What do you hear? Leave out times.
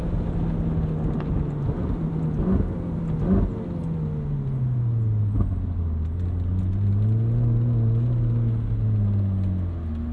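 2013 Ferrari 458 Spider's naturally aspirated 4.5-litre V8 with sport exhaust, heard from the driver's seat over wind and road noise.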